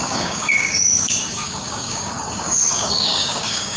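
Steady high-pitched drone of insects, with a few short high chirps over it, the loudest about a second in and again near three seconds.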